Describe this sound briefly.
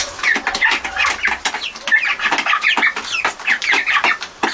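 Silver Sebright bantam hens and rooster clucking in a continuous chatter of short, overlapping calls.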